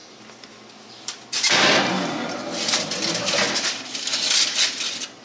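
A foil-covered pan going onto an oven rack: a sudden metal clank about one and a half seconds in, then scraping and crinkling aluminium foil for a few seconds, stopping abruptly.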